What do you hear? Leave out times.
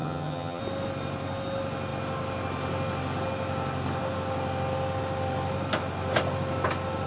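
JCB 3DX backhoe loader's diesel engine running steadily while the backhoe digs.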